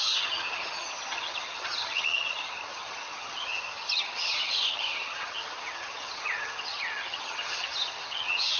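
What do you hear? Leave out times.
Small birds chirping over a steady background hiss.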